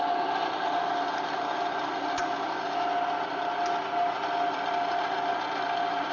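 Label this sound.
machine press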